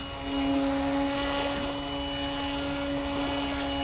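Hand-made RC airboat's motor and air propeller running at a steady speed: a constant drone of one unchanging pitch.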